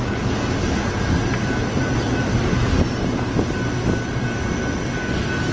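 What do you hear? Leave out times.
Double-stack intermodal freight train rolling past: a steady rumble of steel wheels on rail with a faint high whine.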